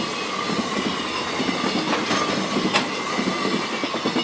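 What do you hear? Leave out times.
Freight train hauled by an EH500 electric locomotive passing close by.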